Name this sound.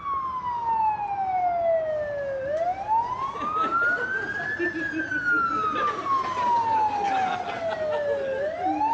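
ambulance siren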